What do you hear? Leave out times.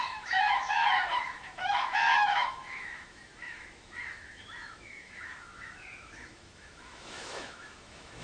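A pair of common cranes calling at their nest.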